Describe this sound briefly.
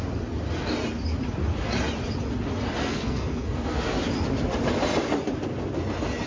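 BNSF double-stack intermodal freight train rolling past close by at speed.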